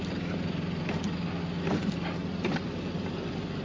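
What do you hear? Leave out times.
An engine idling steadily, with repeated sharp metal clicks, clanks and knocks from trailer door latch bars and handles being worked by gloved hands.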